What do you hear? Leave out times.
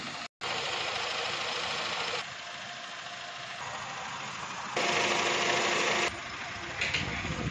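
Hyundai i10 1.1 four-cylinder petrol engine running at idle.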